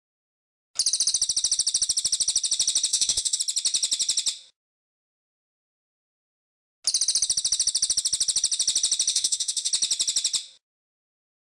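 A cililin (racket-tailed treepie) gives two long, loud rolling trills of rapid, evenly repeated high notes, each lasting about three and a half seconds, with a pause between.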